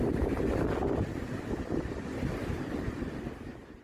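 Wind rushing over the microphone with the rumble of heavy surf, fading out to silence near the end.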